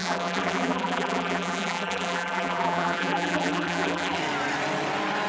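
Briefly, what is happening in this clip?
Several four-cylinder sport compact race car engines running together at once, their pitches rising and falling as the cars go around the dirt oval.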